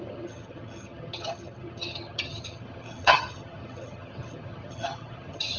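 Metal slotted spoon scraping and clinking against a metal pot as dry vermicelli strands are stirred while roasting until brown. The scrapes come scattered and irregular, the loudest about three seconds in, over a faint steady hum.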